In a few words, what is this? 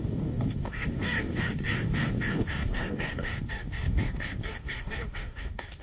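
duck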